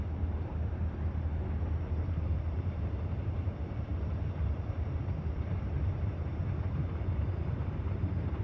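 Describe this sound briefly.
A CSX train passing, heard as a steady low rumble.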